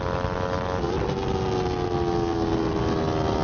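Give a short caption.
Sport motorcycle engine at speed, its revs climbing and dropping back several times as the rider shifts gears.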